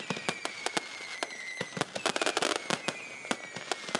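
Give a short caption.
Fireworks display: a dense, continuous barrage of bangs and crackling from bursting aerial shells.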